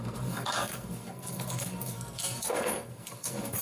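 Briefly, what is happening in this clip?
Hand tools clicking, tapping and scraping against metal pipe fittings under a washbasin: many irregular sharp clinks, with a steady low hum underneath for much of the time.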